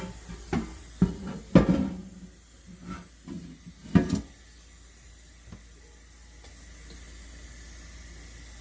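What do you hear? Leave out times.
Kitchen faucet running a steady stream of water onto a cast iron griddle in a stainless steel sink, filling it for a soapy soak.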